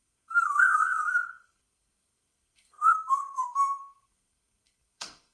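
African grey parrot whistling: a warbling whistle of about a second, then a run of short chirping notes stepping down in pitch, then a single sharp click near the end.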